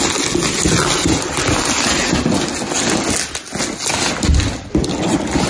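Crinkling and tearing of a plastic bubble-lined mailer bag being pulled open by hand and off a cardboard box, with irregular knocks and thumps as the box is handled.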